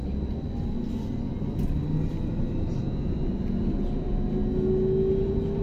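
Trolleybus running, heard from inside the passenger cabin: a dense low road and body rumble, with the electric traction motor's whine rising in pitch, strongest from about four seconds in. A thin, steady high whistle sits above it.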